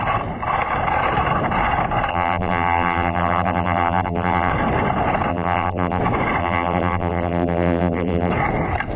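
Dog sled moving over a snowy trail: a steady rushing noise of the runners sliding on snow mixed with wind on the microphone, with faint small knocks and rattles from the sled.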